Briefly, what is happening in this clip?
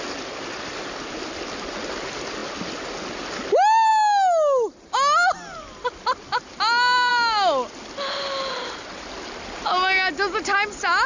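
Shallow, rocky river rushing steadily past a wading angler.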